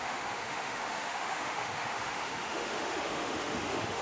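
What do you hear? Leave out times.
Steady rushing roar of the Akiu Great Falls and its rapids.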